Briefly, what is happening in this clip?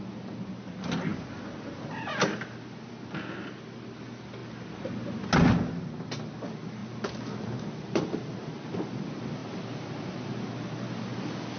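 Handling noise from a handheld camera carried through a carpeted room: scattered clicks and knocks.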